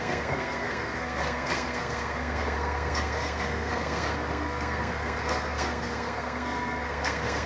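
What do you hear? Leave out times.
Engine of a track-laying machine placing concrete railway sleepers, running with a steady low drone and faint steady whining tones above it, with scattered light clicks and knocks.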